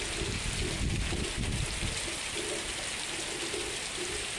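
Heavy tropical downpour: a steady hiss of rain, with uneven low rumbles underneath that swell a couple of times.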